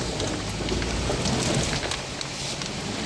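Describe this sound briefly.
Toyota Land Cruiser 100 crawling over a rocky creek bed: a low, steady engine and drivetrain rumble, with stones crunching and knocking under the tyres and body rattles.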